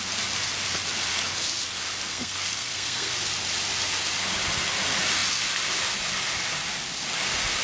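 Water spraying steadily from a hose onto a car: an even, rain-like hiss. A low steady hum sits beneath it for about the first half.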